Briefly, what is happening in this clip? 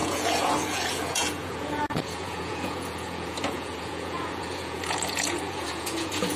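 Tomato ketchup sauce sizzling and bubbling in hot oil in a metal pot, stirred with a slotted metal spoon that scrapes and clinks against the pot.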